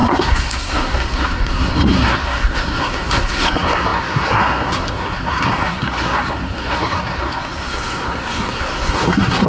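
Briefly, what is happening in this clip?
Old wooden boards knocking now and then as they are handled in an inflatable boat, over a steady background of wind and water lapping at the shore.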